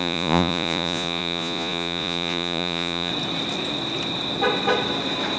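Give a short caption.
Crickets chirping steadily.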